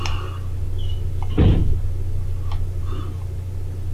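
A few faint mouse clicks and a single soft thump about one and a half seconds in, over a steady low hum.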